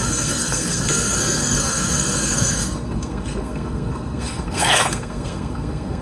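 Instant Pot electric pressure cooker hissing steam as it builds up heat and pressure, the hiss cutting off abruptly about two and a half seconds in. A brief clatter about four and a half seconds in.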